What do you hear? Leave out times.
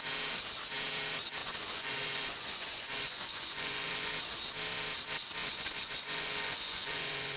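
Belt grinder regrinding the steel head of an antique carpenter's hatchet: a hissing grind that breaks off and resumes in short passes as the head is worked against the belt.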